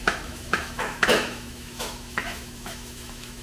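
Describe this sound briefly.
Kitchen knife chopping vegetables on a plastic cutting board.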